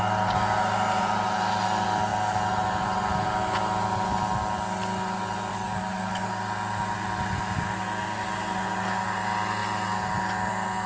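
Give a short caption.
Engine and rotor of a small remote-control crop-spraying helicopter, a steady drone with many even tones. It grows gradually fainter as it moves off over the rice fields.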